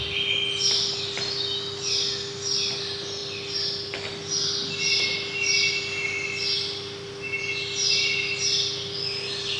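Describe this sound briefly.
Dense birdsong: many small birds chirping and twittering without pause, over a steady hum.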